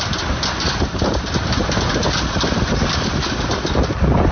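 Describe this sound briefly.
Gusty storm wind buffeting the microphone: a heavy, rumbling rush that swells and falls.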